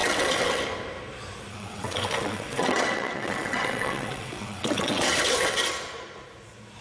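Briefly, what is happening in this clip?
A 260 kg barbell loaded with Rogue bumper plates being deadlifted for fast reps.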